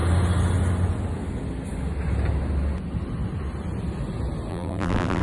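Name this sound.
diesel engine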